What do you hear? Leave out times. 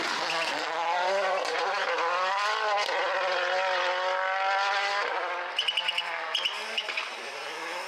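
Toyota Yaris WRC rally car's turbocharged 1.6-litre four-cylinder engine revving hard, its pitch climbing and dropping again and again through gear changes, over several passes.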